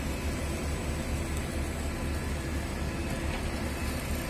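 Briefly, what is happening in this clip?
Steady machinery noise and low hum from a submerged arc welding setup on a large steel pipe, with a few light clicks.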